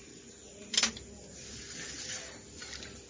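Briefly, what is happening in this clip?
Knife cutting onions.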